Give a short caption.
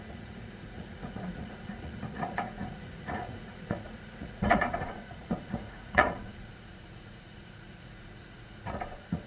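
A truck engine running steadily at idle, under many sharp metallic clanks and knocks at irregular intervals.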